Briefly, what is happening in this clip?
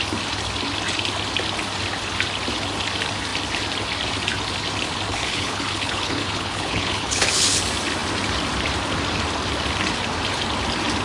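Garden pond fountain splashing steadily, an even patter of falling water over a low hum.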